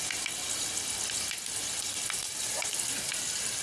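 Mustard seeds frying in hot oil in a clay pot: a steady sizzle with scattered sharp pops as the seeds splutter.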